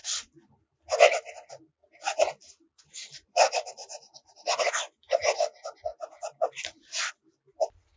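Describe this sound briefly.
Fountain pen nib scratching across reporter's notebook paper in cursive handwriting, a string of short strokes broken by brief pauses.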